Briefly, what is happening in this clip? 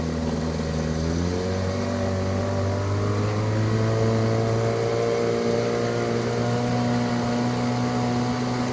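Small boat's outboard motor running.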